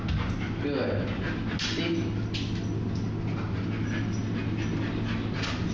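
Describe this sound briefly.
Explosive-detection dog panting and sniffing as it works a search on the leash.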